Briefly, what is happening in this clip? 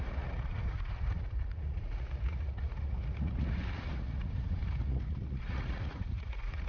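Wind rumbling on a GoPro Hero 8 Black's microphone during a downhill ski run, with the hiss of skis carving across groomed snow swelling several times as the skier turns.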